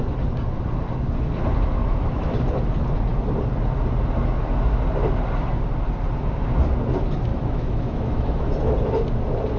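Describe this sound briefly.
Limited express train running at speed, heard from inside the carriage: a steady low rumble of wheels and running gear on the rails, with a few sharper knocks from the track along the way.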